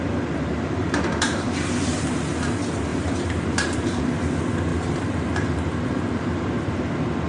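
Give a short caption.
Metal spatula stirring chili paste in a stainless steel wok, scraping and clinking sharply against the metal at irregular moments, over a steady low rumble.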